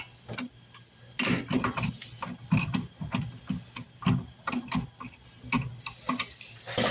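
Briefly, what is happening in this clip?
Scattered metallic clinks and knocks as an aluminium cube is fitted into a metal lathe's chuck.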